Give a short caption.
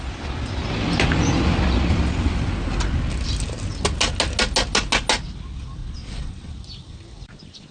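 Metal sieve and utensils clicking against a large aluminium cooking pot over a wood fire: scattered clicks.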